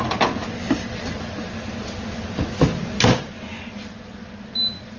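Air fryer being loaded and shut: a few knocks and clatters of the basket and drawer, the loudest a thud about three seconds in, then a single short beep about four and a half seconds in.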